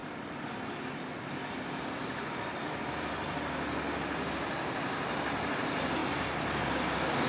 Santiago de Cuba, calle Aguilera, traffic
10 December 2003, 17:20